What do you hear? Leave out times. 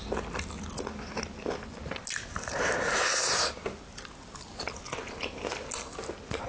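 Close-miked eating: biting and chewing crispy fried chicken wings.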